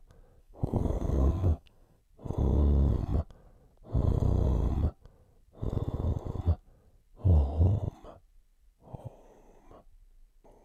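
A man's voice in a shamanic healing vocalisation, making about seven long, rough, breathy sounds in a steady rhythm, each about a second long. The last two are fainter.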